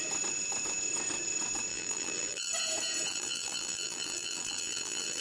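Train passing along the rails, a steady rumble with a regular clatter of wheels, while a railroad crossing bell rings. A second crossing bell joins about two and a half seconds in.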